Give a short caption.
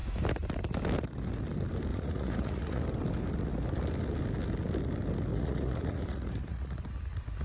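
Wind buffeting the microphone of a moving car, over a low road rumble.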